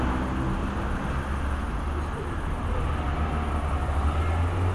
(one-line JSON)
{"title": "Andrei Mureșanu, Cluj-Napoca, Romania - Piata Ion Agarbiceanu", "date": "2016-08-13 21:21:00", "description": "A Saturday evening in the small park in Ion Agarbiceanu Square - traffic, restaurants and dogs barking.", "latitude": "46.76", "longitude": "23.61", "altitude": "368", "timezone": "Europe/Bucharest"}